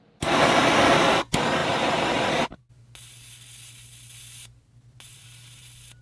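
Heat gun blowing hot air over heat-shrink tubing on soldered wire joints: two loud hissing blasts, then two quieter stretches of hiss with a low motor hum under them.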